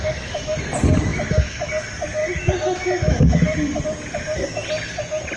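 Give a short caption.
Forest nature ambience: a steady high insect drone and regular pulsing chirps, with birds giving repeated short falling calls.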